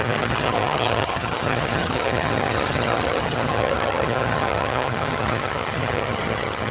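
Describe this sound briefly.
A basketball bouncing on a wooden court floor, with repeated thuds throughout that echo in a large hall, over players' voices.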